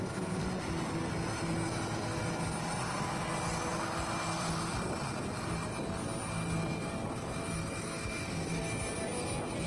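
Radio-controlled scale model of a Chinook tandem-rotor helicopter hovering low and settling onto grass, its two rotors and motor running steadily with a held whine.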